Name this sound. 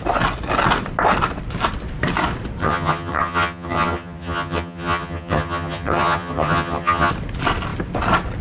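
mortar and pestle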